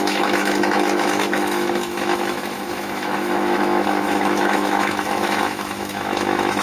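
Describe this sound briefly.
High-voltage electric arc buzzing steadily through a neon test screwdriver, with crackling as its handle burns in open flame.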